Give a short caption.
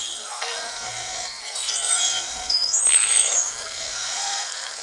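Beluga whales calling underwater, heard through a hydrophone: a chorus of chirps and squeaky whistles over a low hum.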